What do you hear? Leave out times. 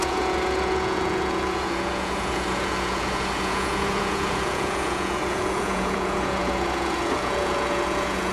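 A Ponsse Buffalo Alpine forest forwarder's 286-hp diesel engine running steadily while the hydraulic crane works, with sharp wooden knocks as the grapple takes hold of logs.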